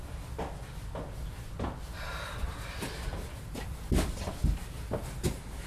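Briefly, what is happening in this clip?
Footsteps and the knocks of cardboard boxes being carried.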